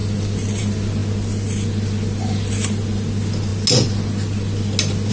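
Scissors cutting a piece of card: a few faint snips and clicks, and one sharp, loud snip about three and a half seconds in. A steady low hum runs underneath.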